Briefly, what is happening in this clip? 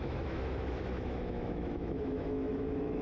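Yamaha R1 sport bike's inline-four engine running under way, its pitch dropping and rising several times as the revs change through the corners, with a heavy low wind rumble on the helmet microphone underneath.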